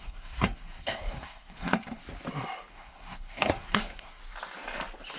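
Irregular footsteps and scuffs of shoes on rock as someone clambers over boulders, a sharp click or knock every half second or so.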